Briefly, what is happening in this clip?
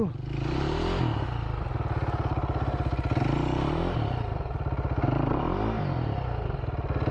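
Enduro dirt bike engine being ridden off-road, its pitch rising and falling again and again as the throttle is opened and closed on a wooded trail.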